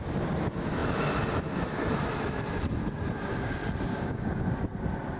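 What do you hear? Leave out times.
Irish Rail DART electric multiple unit passing close by.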